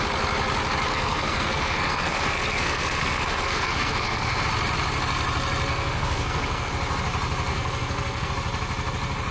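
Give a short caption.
Two-wheel power tiller's single-cylinder diesel engine running steadily with a fast, even chug while the machine works through deep paddy-field mud.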